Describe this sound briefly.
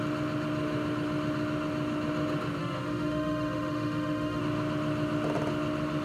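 Caterpillar 330F hydraulic excavator's diesel engine running steadily with a constant hum, the machine standing still.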